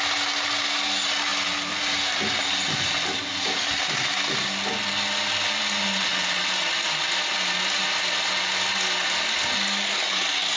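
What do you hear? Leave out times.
Robot 2001 toy robot's motor and gears running continuously during a test run: a steady whirring with a low hum underneath.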